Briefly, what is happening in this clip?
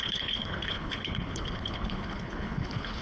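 Gravity filtration.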